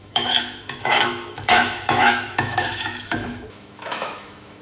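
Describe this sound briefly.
Metal ladle clinking and scraping against a steel pot and a ceramic bowl while rice porridge is served.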